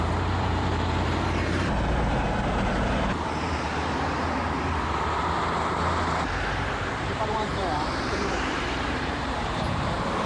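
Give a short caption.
Road traffic passing close by on a highway: cars swish past one after another over a steady low rumble.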